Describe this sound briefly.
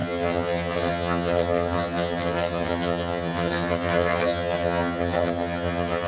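Scattered clicks and light handling noise from wrapped lollipops, with short bird chirps behind them.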